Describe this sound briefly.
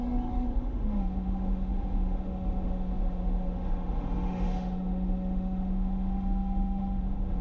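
Acura RSX Type-S's K20 four-cylinder engine heard from inside the cabin at speed on track.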